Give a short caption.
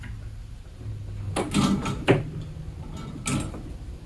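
A few light knocks and clicks of soldering tools being handled on a workbench, with the soldering iron going back into its stand.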